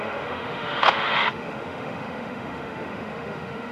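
Long double-stack intermodal freight train rolling past with a steady rumble of wheels on rail, and a brief louder hiss about a second in.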